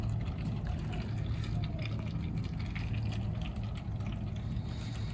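Engine oil running out of the drain hole of a 2002 Toyota 4Runner's oil pan into a drain pan, a faint steady pour just after the drain plug is removed.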